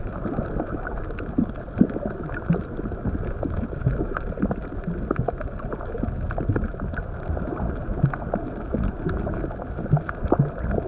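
Water sloshing and splashing in small irregular spatters over a low steady rumble.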